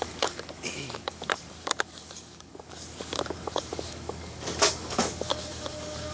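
Irregular clicks and light knocks of a phone being handled and carried, loudest a little after the middle, over a steady low hum.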